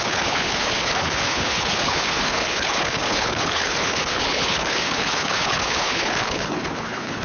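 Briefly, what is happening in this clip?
Strong storm wind and driving rain, with heavy wind buffeting on the microphone.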